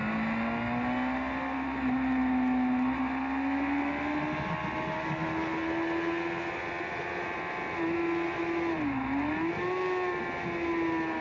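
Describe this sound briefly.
BMW S1000RR's inline-four engine running hard, its pitch sinking as the bike slows for corners and climbing as it accelerates.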